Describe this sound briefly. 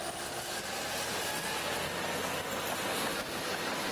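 Caterpillar D6C crawler bulldozer's diesel engine running hard while it pushes soil, with a high whine above the engine note.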